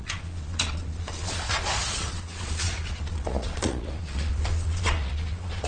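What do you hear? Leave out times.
Scattered small clicks, taps and knocks of objects being handled on a wooden desk.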